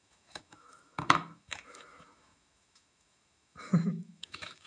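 A few scattered clicks and knocks of metal parts and tools being handled on a petrol trimmer engine under repair. There is one sharper knock about a second in and a short dull thump near the end.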